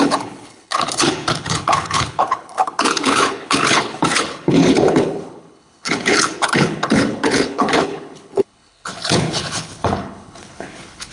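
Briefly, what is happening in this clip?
A trowel scraping and pressing stiff wet concrete into small gaps, in repeated bursts of scrapes and knocks, mixed with cloth rubbing on the phone's microphone.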